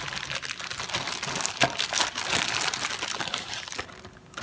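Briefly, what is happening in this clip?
Clear plastic bags crinkling as they are handled and pulled open around a small plug wrapped in plastic.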